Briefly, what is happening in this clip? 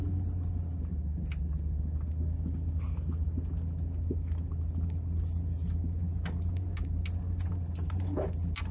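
Inside the cabin of a vehicle driving on a snow-covered road: a steady low drone of engine and tyres, with scattered small clicks and rattles and a few sharper ticks.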